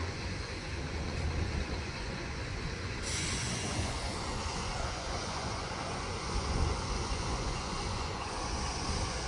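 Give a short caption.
Freight train of covered wagons rolling past with its diesel locomotive, a steady rumble of wheels on rail.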